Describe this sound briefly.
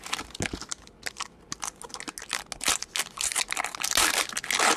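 Foil wrappers of Prizm basketball card packs being torn open and crinkled, in repeated bursts of crackling.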